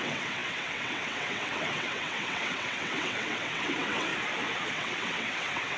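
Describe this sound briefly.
Steady rush of floodwater from an overflowing river flowing past.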